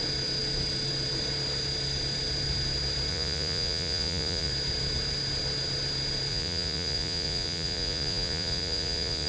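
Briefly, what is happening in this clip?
Electric motors and propellers of a radio-controlled copter, heard close through its onboard camera.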